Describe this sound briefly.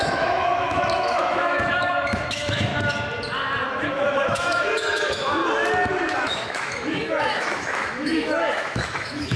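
Live game sound in a large gym: a basketball bouncing repeatedly on a hardwood court, with players' voices calling out over it.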